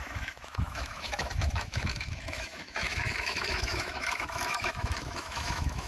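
Long wooden poles scraping and knocking as they are dragged over stony dirt, with crunching footsteps. The scraping gets denser and louder about three seconds in.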